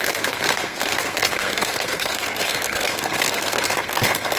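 A group of schoolchildren clapping with flat palms in a clapping drill. The claps come in a rapid, uneven run rather than one crisp beat, like many hands not quite together.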